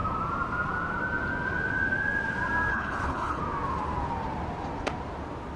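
A siren wailing in one slow rise and fall of pitch over a low rumble, with a single sharp click about five seconds in.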